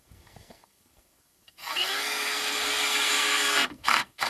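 Cordless drill/driver running a fastener in: the motor spins up quickly to a steady pitch for about two seconds and stops, followed by two short bursts.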